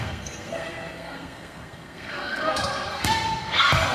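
Volleyball being played in a gym: the ball is struck with a dull thud just after the start, then twice more near the end, in a rally. Players' voices and calls come between the hits, with the echo of a large hall.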